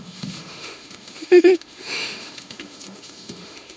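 A dog's claws scraping and clicking on icy snow as it scrambles about, with a person's short laugh about one and a half seconds in, the loudest sound.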